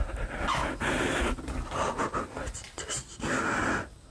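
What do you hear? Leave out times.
Heavy, panting breaths close to the microphone, mixed with rustling, knocks and handling noise as the camera is carried and moved about.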